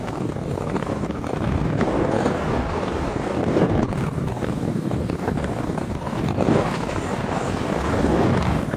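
Wind rushing over the microphone of a camera mounted on a hang glider in flight: a deep, steady rush that swells and eases a little with the airflow.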